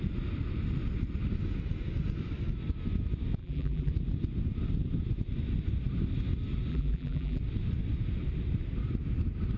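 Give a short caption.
Wind rushing over the microphone of a camera on a paraglider in flight: a loud, steady low rumble of buffeting.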